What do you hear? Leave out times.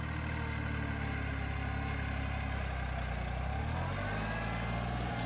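Compact John Deere tractor engines running steadily, in several cut-together clips.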